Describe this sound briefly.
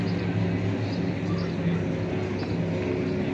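Outdoor waterfront ambience: a steady low mechanical hum under indistinct background voices of people talking.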